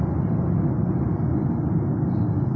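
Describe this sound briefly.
Steady road and engine rumble heard inside the cabin of a car moving at highway speed.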